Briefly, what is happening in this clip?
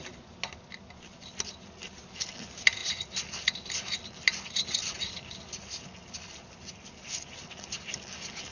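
3/8-inch hand ratchet clicking and small metal clinks as two 10 mm bolts are spun out of a transmission range switch. Scattered faint clicks and taps.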